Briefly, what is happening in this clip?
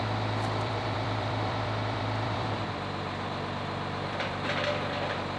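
Engine of a heavy lifting machine running steadily.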